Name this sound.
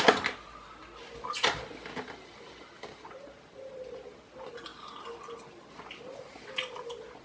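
paper bag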